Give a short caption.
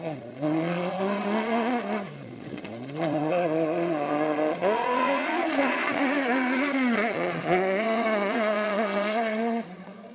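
Racing buggy engines revving high, the pitch rising and falling as they accelerate, change gear and lift off.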